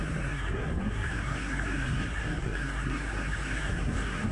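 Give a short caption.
Air-cooled four-cylinder Deutz diesel engine running steadily.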